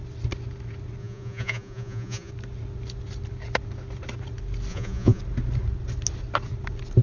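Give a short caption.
Scattered faint clicks and taps of a smartphone and its small parts being handled on a workbench.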